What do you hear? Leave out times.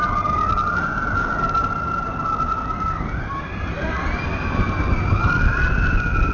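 Roller coaster ride: several long, high, wavering cries from riders overlap on top of the steady low rumble of the coaster train running into a dark tunnel.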